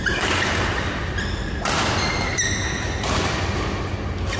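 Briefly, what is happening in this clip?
Badminton rally in a large hall: irregular sharp smacks of racquets hitting the shuttlecock, with short high squeaks of court shoes on the floor and a steady low hum of the hall.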